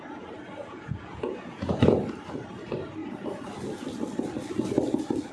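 Cardboard fireworks box being handled and pried at: a loud knock about one and a half seconds in, then a run of scraping and scratching on the cardboard.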